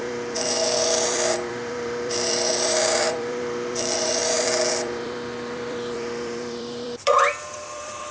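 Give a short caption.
Electric pedestal grinders running with a steady motor hum while the cut ends of short bolts are ground. There are five separate grinding passes against the first wheel.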